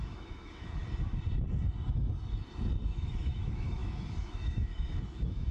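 Strong gusty wind buffeting the microphone: an uneven low rumble that swells about a second in. Beneath it is a faint steady hiss.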